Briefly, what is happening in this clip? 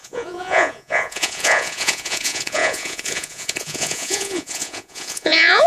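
A dog whining in two short, wavering cries.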